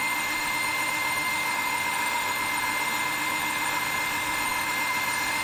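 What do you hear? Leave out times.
High-speed spindle of a CNC milling machine, turning at about 20,000 rpm, running with a steady whine made of several constant tones while it drills holes in a printed circuit board with a 0.6 mm solid-carbide drill.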